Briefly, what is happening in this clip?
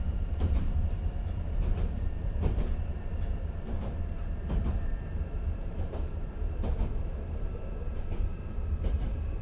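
Interior of the Akechi 10 diesel railcar running downgrade: a deep rumble from the running gear, with clicks over the rail joints.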